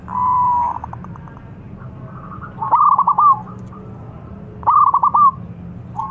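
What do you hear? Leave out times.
Zebra dove (perkutut) singing.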